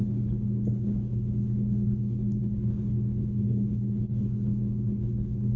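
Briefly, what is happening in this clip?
A steady low hum, faint.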